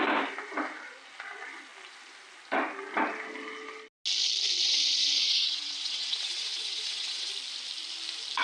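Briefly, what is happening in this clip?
Prawn vadas sizzling as they shallow-fry in oil in a metal pan, with a steel spatula scraping and clinking against the pan as they are pressed and turned.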